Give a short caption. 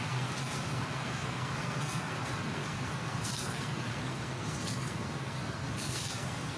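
Kitten eating from a bowl of rice and fish, making irregular wet smacking and chewing clicks over a steady low background hum.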